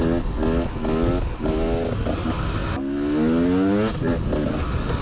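Dirt bike engine accelerating hard, its pitch climbing and breaking off about four times as the rider works through the throttle and gears; the longest rise comes about three seconds in. Wind rumbles on the microphone throughout.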